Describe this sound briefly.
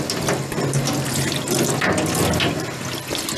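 Tap water running and splashing onto a wet-dry vacuum's cloth filter in a stainless steel sink as it is rinsed and rubbed by hand, with scattered sharp knocks and splashes.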